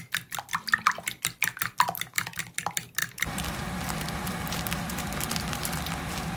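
Utensil rapidly beating a thick egg-and-milk custard mixture in a ceramic bowl, many quick clicks and taps against the bowl. About three seconds in it cuts to a steady hiss with a low hum.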